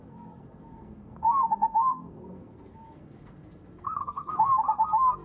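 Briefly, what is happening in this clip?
Crossbred zebra dove (perkutut) cooing.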